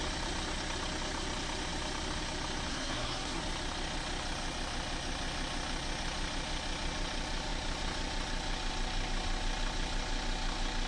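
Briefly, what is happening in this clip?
Volvo Penta inboard marine engine starting from cold.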